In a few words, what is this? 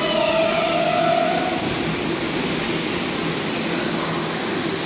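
subway train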